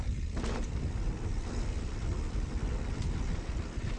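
Mountain bike rolling over a dirt trail: a steady rumble of tyres and rattling frame with wind buffeting the microphone, and one sharp knock about two-thirds of a second in.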